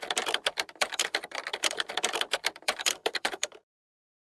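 Rapid run of key clicks, as of typing, many strokes a second, which cuts off suddenly shortly before the end into dead silence.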